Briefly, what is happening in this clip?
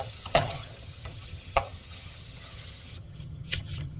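Ground beef sizzling in olive oil in a saucepan while a plastic spatula stirs and breaks it up, with several sharp knocks of the spatula against the pan.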